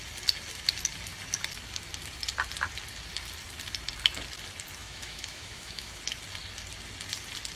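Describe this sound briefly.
Food frying in a miniature pan: a steady sizzle with scattered crackles and pops throughout.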